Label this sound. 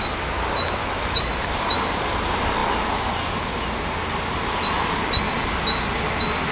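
bird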